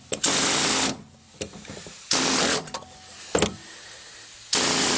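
A handheld power tool cutting into the van's metal fuel filler neck in three short bursts, with a sharp click between the second and third. It is enlarging the opening so the filler takes a larger diesel pump nozzle.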